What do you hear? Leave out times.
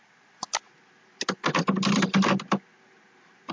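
Typing on a computer keyboard.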